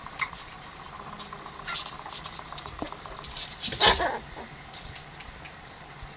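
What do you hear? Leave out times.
Ryukyu Inu puppies moving about on a bare wooden floor, their claws pattering and scratching in small scattered clicks.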